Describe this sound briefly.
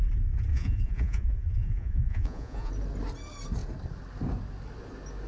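Inside a four-wheel-drive's cabin on a rough dirt track: a steady low rumble from the engine and drivetrain, with rattles and clicks from the body.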